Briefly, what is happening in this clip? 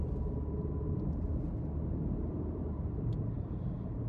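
Steady low road and engine noise inside a moving car's cabin.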